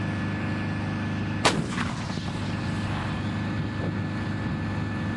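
An M109 Paladin 155 mm self-propelled howitzer fires a single round about one and a half seconds in: one sharp, heavy blast followed by a rolling echo. A steady engine hum runs underneath.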